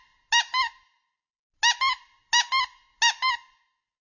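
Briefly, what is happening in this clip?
Rubber squeaky-toy squeaks, each a quick double squeak.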